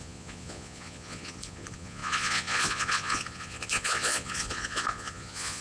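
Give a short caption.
Slime and a small plastic container handled by hand: a few sharp clicks and pops.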